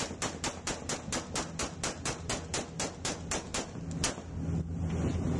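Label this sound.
rifle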